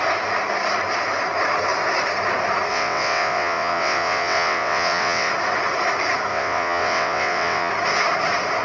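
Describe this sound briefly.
A train running on the track, heard from aboard the moving train while it crosses a steel truss bridge: a steady rumble and rattle of wheels and coaches.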